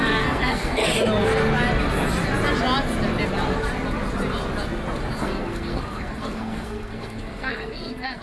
Nanjin Road, Shanghai - in the Apple Store
in the Apple Store, Binaural recording, Zoom H6+ Soundman OKM II
Shanghai, China, November 2013